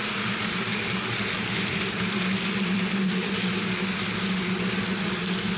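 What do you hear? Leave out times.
Electric model train running on its track: a steady motor hum and rolling wheel noise with scattered light clicks. It swells as the train comes closest and eases off as it runs away.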